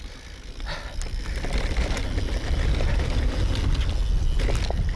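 Wind buffeting the camera microphone and the rumble of a mountain bike's tyres rolling fast over grass, getting louder as the bike picks up speed, with a couple of sharp knocks from the bike about a second in and near the end.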